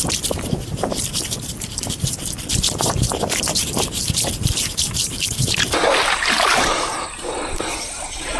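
Footsteps and rustling of someone moving up a small, shallow stream, with many sharp crackling clicks for about six seconds, then softer trickling and brushing sounds.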